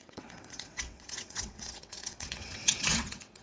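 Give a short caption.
Foil wrapper of a Pokémon trading-card booster pack crinkling and crackling as it is handled and torn open, in irregular bursts with sharp ticks.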